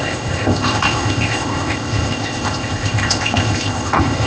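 Hot oil sizzling faintly in a wok as a wooden spatula scoops out fried anchovies, with a sharp tap of the spatula on the pan about a second in and another near the end, over a low steady hum.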